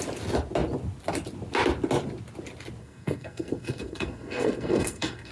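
Plastic toy packaging being handled and pulled at by hand: irregular crinkles, rustles and small clicks, with two sharper snaps about one and a half seconds in.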